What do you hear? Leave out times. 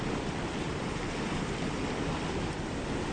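Whitewater from a dam spillway rushing and churning over rocks close by, a loud, steady rush of water with no let-up.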